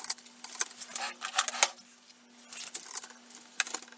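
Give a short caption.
Irregular clicks, taps and rattles of small metal and plastic parts as a Sony UVW-100P camera is taken apart by hand, its circuit boards, screws and cable connectors being lifted out and handled. A faint steady hum sits underneath.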